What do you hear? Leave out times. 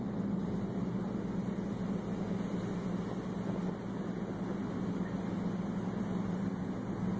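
Pilot boat's engine running steadily under way, with water rushing along the hull and churning in the wake.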